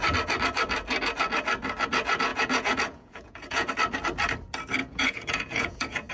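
Hand file rasping in rapid short strokes inside the end of a steel pipe fitting clamped in a bench vise, taking down the inner seam and burr. The strokes pause briefly about three seconds in, then resume.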